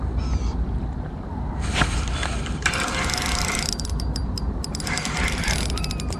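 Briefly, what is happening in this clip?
Spinning reel being worked against a hooked bass.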